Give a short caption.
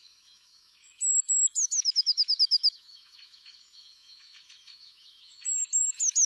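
Eurasian blue tit singing.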